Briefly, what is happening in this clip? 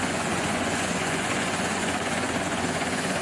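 Presidential helicopter parked with its turbine engines running, a loud steady noise.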